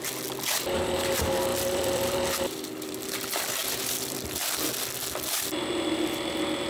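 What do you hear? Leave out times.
Pounding machine striking glutinous rice dough in a granite mortar: a rapid, uneven run of sharp knocks and slaps.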